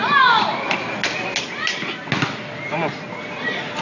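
Background voices with children playing, a high falling shout just after the start, then three sharp knocks about a third of a second apart in the middle and a fourth a moment later.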